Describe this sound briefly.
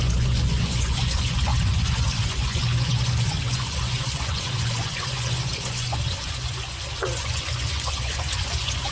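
Water trickling steadily, as from a garden pond, with a low rumble underneath.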